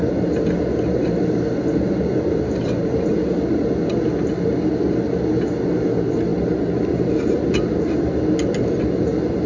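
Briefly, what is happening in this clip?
A forge running with a steady low roar throughout, with a few faint light clinks of steel as a grill rack and a red-hot pigtail are worked onto a steel rod.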